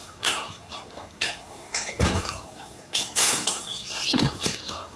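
Eating by hand: soft, irregular clicks and smacks of fingers working rice in a glass bowl, and of chewing.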